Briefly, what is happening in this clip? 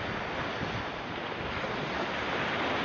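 Rushing water and wind as a racing maxi-trimaran's hulls cut through the sea at speed, throwing spray, with wind buffeting the microphone.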